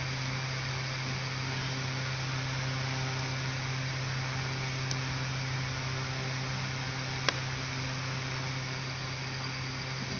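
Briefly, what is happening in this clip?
Steady low hum and hiss, with a few sharp clicks from a small screwdriver and screws on a handheld radio's metal frame as it is screwed back together.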